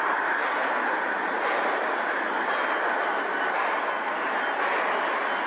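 Steady jet engine noise from a Boeing 757 freighter passing close on final approach to land.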